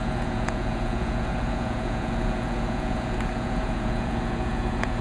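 Steady low mechanical hum and rumble with a faint steady tone in it, unchanging throughout; two faint clicks, one under a second in and one near the end.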